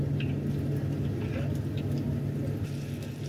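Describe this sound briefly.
Hot frying oil in a wok bubbling and sizzling softly as a wire spider strainer of battered, deep-fried cauliflower florets is held above it to drain, with oil dripping back into the wok. A few light clicks are heard.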